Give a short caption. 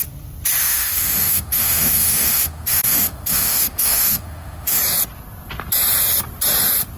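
Compressed-air paint spray gun hissing as it sprays primer, the trigger pulled and released again and again.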